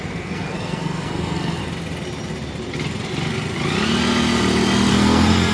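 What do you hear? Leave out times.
Small commuter motorcycle engine running at low speed on a riding-test course.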